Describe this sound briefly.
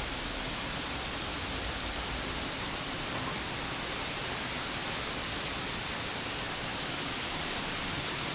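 Steady rushing noise spread evenly from low to high pitch, with no distinct events.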